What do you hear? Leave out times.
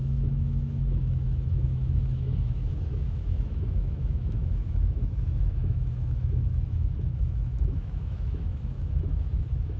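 Low, steady rumble of a car driving slowly on wet pavement, heard from inside the cabin: road and engine noise.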